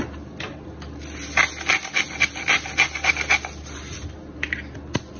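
A hand-twisted spice mill grinding over a bowl: rhythmic grinding of about five strokes a second for about two seconds, starting one and a half seconds in. A sharp click comes near the start and another near the end.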